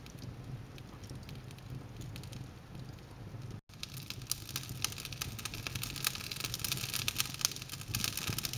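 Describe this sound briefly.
Wood fire burning in an open fireplace, crackling with frequent sharp pops over a low steady hum.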